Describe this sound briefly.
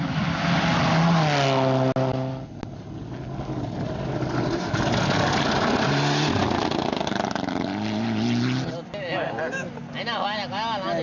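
Rally cars at full throttle on gravel stages, passing one after another: each engine note climbs as a car approaches and drops in pitch as it goes by, with gearshifts in between.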